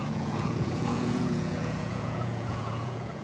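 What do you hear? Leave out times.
Sur-Ron X electric dirt bike under way: a thin motor whine that rises in pitch as the bike picks up speed, over wind and tyre noise. The rush grows louder.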